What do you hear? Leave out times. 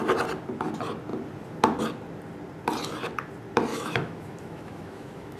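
Metal spoon stirring a thick, lumpy conditioner-and-olive-oil mixture in a plastic bowl, scraping along the bowl in quick continuous strokes.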